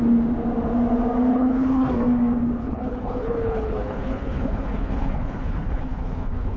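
Steady road and tyre rumble inside a car cruising on a highway, with a motorcycle engine droning close ahead for the first few seconds. A brief change in engine pitch follows, then the engine fades as the bike pulls away.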